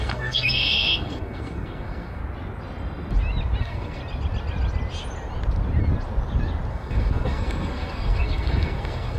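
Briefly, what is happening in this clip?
A flock of common grackles calling from a treetop: many short chips and squeaks.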